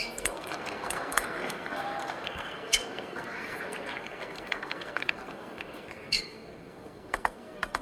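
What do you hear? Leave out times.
Celluloid-type plastic table tennis ball being hit with rubber bats and bouncing on the table, sharp clicks at the close of a rally.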